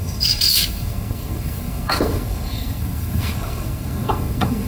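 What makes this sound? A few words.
spray can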